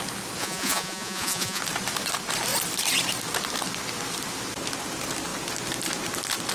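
Clear plastic film crinkling and crackling as gloved hands wrap and press it around roll cakes on a steel table, the crackles thickest midway, over a steady low hum.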